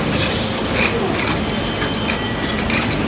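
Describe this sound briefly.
Siemens ADVIA 1800 chemistry analyzer running: a steady mechanical hum with irregular light clicks and ticks as its probe arms move, and a few short high tones.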